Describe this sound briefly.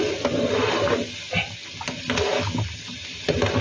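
A metal ladle stirring a pot of thick coconut-milk ginataang bilo-bilo, the liquid sloshing and the ladle knocking against the pot at irregular moments.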